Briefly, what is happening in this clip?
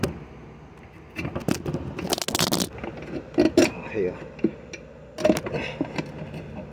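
Metal tools scraping and clinking against a small mower tire and its rim as the bead is levered on with a screwdriver and pry bar, in a run of irregular knocks and scrapes.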